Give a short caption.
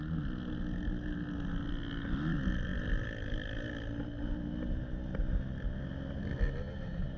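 Dirt bike engine running and revving up and down, its pitch rising and falling as the throttle changes.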